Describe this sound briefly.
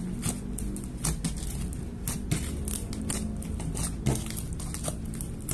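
Blue slime being stretched, pulled and folded by hand, giving a long run of small sticky crackles and snaps, louder in a few clusters.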